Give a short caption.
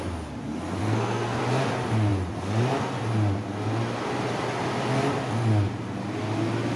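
Toyota Kijang 7K carbureted four-cylinder engine being revved repeatedly, its pitch rising and falling in a string of quick throttle blips. The revving clears out the burnt carburetor-cleaner residue left by an engine decarbon flush.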